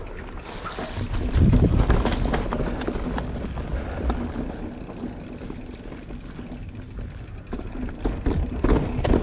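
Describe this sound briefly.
Giant Trance 29 full-suspension mountain bike riding down a rocky trail covered in dry leaves: tyres crunching through the leaves and over rocks, with many short knocks and rattles from the bike over bumps.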